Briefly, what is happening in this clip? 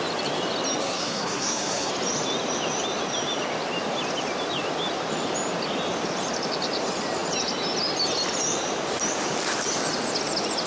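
Steady rushing of flowing river water.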